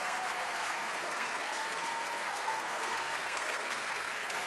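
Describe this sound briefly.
Loud, sustained applause from a large audience: many people clapping together in a dense, even clatter.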